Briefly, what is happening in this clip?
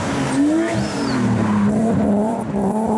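Hillclimb race cars taking a hairpin, one after another in abrupt cuts: engines revving hard, dropping and climbing again between gear changes, with tyre squeal from cars drifting through the bend.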